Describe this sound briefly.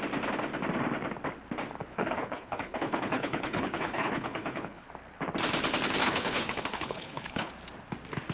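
Sustained automatic gunfire from several machine guns firing together: a dense rattle of overlapping shots, broken by brief lulls.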